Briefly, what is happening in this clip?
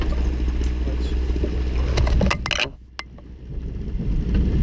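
Boat's outboard engines idling with a steady low hum.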